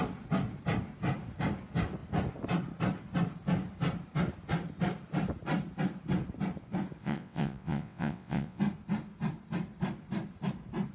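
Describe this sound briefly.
GWR 7800 'Manor' class 4-6-0 steam locomotive chuffing as it pulls away with a train.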